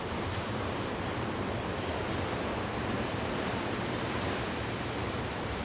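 Steady rushing noise over a low, even drone, the sort picked up aboard a hovering helicopter.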